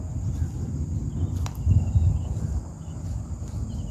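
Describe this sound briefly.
Outdoor ambience: a steady high-pitched insect drone.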